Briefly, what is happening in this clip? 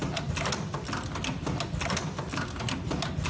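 Automatic cutting and stripping machine for three-core power cable running.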